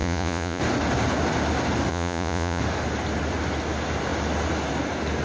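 Steady rush of sea waves washing among shore rocks, with a low rumble underneath.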